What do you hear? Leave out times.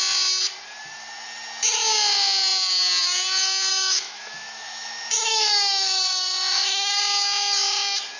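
Reciprocating power carver driven by a Foredom flex-shaft motor, its gouge cutting into a wooden block.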